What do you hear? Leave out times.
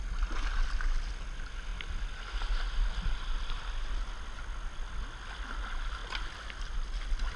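Fast river water in spate rushing and splashing around a whitewater kayak as it is paddled downstream, with paddle strokes in the water and a few sharp knocks against the boat.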